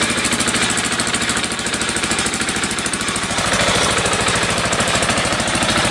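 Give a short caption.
Exmark walk-behind mower's small gas engine running steadily shortly after a cold start on choke.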